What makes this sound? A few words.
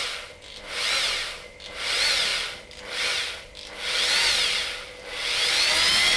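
power drill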